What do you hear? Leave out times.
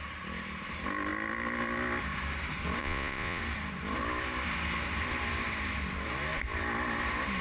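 Dirt bike engine, heard from the rider's helmet, revving up and down over and over as the rider accelerates, shifts and rolls off the throttle around a motocross track.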